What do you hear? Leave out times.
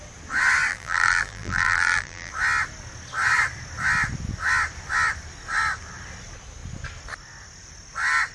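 A flock of crows cawing.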